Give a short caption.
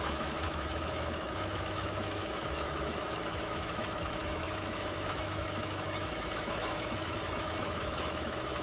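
Bernina Q24 longarm quilting machine running continuously as it stitches free-motion quilting, a steady, fast mechanical needle clatter with a constant hum.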